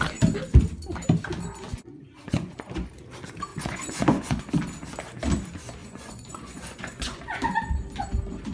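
Excited Boston Terrier scrabbling and lunging, with claws clicking on a tile floor and short high whines near the end.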